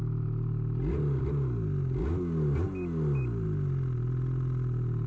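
Ski-Doo snowmobile engine idling, given four or five quick throttle blips in a row from about a second in, then settling back to a steady idle.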